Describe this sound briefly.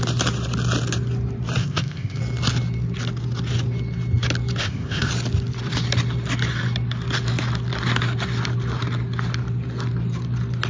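Paper puppets being handled: irregular rustling and crinkling of paper.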